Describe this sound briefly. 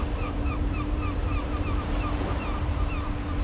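Churning, rushing water of a ship's wake.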